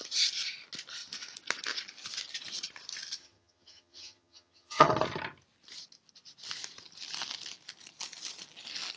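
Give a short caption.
Soft non-woven fabric wrapping rustling and crinkling as it is pulled from around a resin bust lifted out of polystyrene foam packaging, in two long stretches of handling.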